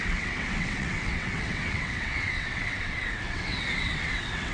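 Coupled E2 series 1000 and E3 series 2000 Shinkansen passing at high speed. A loud, steady rush of wheel, rail and air noise, with a high-pitched whine that pulses as the cars go by.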